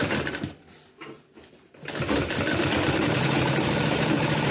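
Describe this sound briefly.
Sewing machine running at speed, stitching down a folded hem, in three spells with short pauses between them; the last spell starts abruptly.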